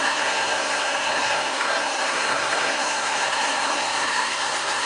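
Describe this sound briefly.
Heavy rasp held against a polyurethane skateboard wheel spinning on a metal lathe, a loud steady scraping as it cuts the wheel down to remove flat spots and the high point.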